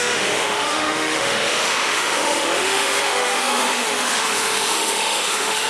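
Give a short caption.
Off-road race buggy's engine running hard through a muddy dirt course, its pitch repeatedly rising and falling as it accelerates and lets off.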